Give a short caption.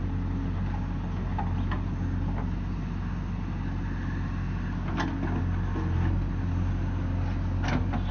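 JCB 3DX backhoe loader's diesel engine running steadily under load while the backhoe digs.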